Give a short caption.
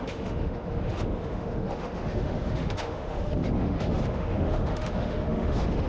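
Wind buffeting the microphone aboard a small outrigger fishing boat on open sea, with the sound of the water around the hull and a faint steady hum underneath, broken by a few short clicks.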